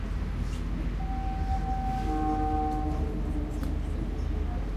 Ambiente Tren | Oil Train ambience
Ambiente desde la perspectiva interior. Se pueden escuchar voces de Argentina cuando el tren se detiene en la estación. Voices from Argentina can be heard as the train pulls into the station.
ambience, ambiente, tone, train, tren